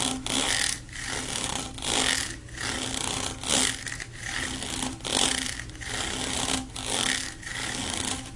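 Fingers rubbing and scraping along the ridges of a ribbed plastic tube, giving a run of rasping strokes, about three every two seconds.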